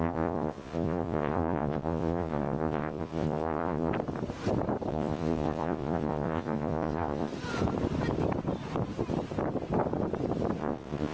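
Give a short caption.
Wind buffeting the microphone in uneven gusts, over the steady running noise of a river tour boat under way.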